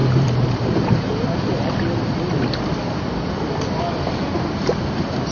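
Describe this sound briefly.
Water splashing and gurgling around an inflatable paddle board being paddled along a calm river, with small scattered splashes.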